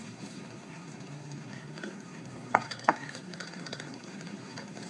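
Dry ice bubbling and fizzing in a glass beaker of liquid, a steady low bubbling with two sharp clicks a little under halfway through.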